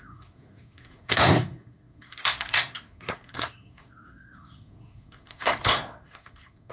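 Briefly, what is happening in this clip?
Hard plastic toy guns clicking and clattering as they are handled.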